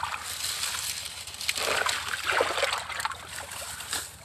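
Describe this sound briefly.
Shallow stream water sloshing and splashing in irregular surges as a person wades and pulls clumps of grass and soil from the bank into the water.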